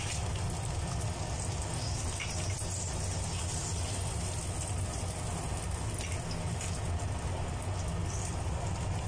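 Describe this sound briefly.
Shrimp frying in oil in a pan, a soft steady sizzle with a few faint clicks, over a steady low hum.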